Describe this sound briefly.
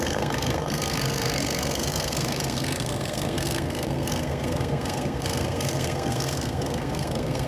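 Steady low hum of a small motor, with a few faint taps.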